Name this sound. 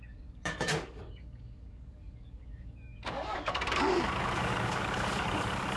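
tractor engine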